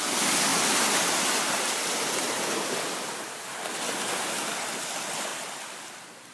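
Gulf surf washing onto the beach below, heard as a steady rushing that swells and eases, then fades away near the end.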